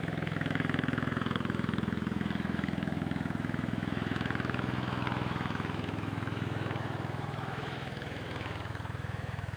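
V-22 Osprey tiltrotor's engines and rotors running, a steady drone with a fast pulsing beat that fades somewhat near the end.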